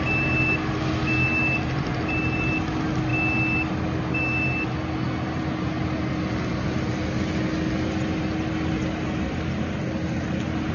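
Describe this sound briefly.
Kubota SVL95-2 compact track loader running steadily under load as it moves.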